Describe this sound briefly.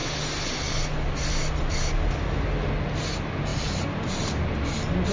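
Aerosol spray-paint can hissing as it coats a weld on steel strut channel.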